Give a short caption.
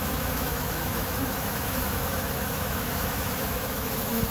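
A crowd of honeybees buzzing steadily as they crawl over and fly around an open hive frame of honeycomb.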